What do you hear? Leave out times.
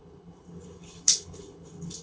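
Clear glitter slime being squeezed and worked by hand, giving soft crackling and two sharp pops or clicks.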